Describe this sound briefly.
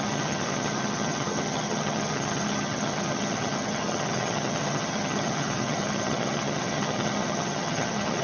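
Large diesel engine of a Morbark 40/36 whole-tree chipper running steadily at an even speed, with no revving or change in pitch.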